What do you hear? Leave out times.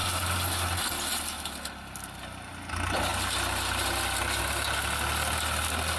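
Swaraj tractor's diesel engine running steadily as the tractor drives through a field of dry crop stalks.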